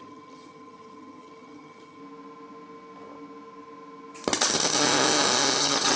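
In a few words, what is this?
MIG welder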